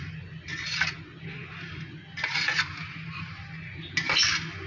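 Metal spatula scraping and turning hot sugar syrup against a steel bowl, three scrapes about a second and a half apart, as the syrup is worked to cool it. A low steady hum runs underneath.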